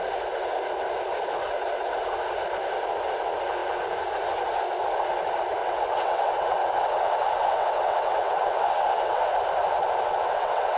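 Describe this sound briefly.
Passenger train running at speed, heard from a coach window: a steady rush of wheels on rails and passing air, with the wind noise on the camera microphone reduced by processing.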